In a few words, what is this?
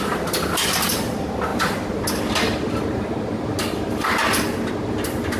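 knocks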